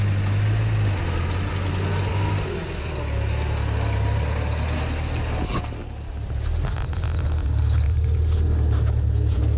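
UAZ-452 van's engine running under load as it crawls past over soft snowy bog, a loud low drone that shifts slightly in pitch as the throttle changes.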